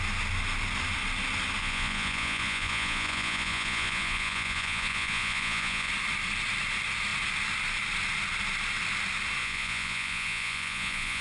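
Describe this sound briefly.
Heavy wind rush over a Corvette Z06 at track speed, with its V8 engine running underneath.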